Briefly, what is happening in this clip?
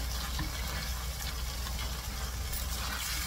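Soybean sprouts and onion in a red chilli sauce sizzling in a stainless steel pan while a silicone spatula stirs and scrapes them, with a few sharper scrapes against the pan. This is the last stage of the stir-fry: the sprouts are nearly cooked and the heat has been raised to medium.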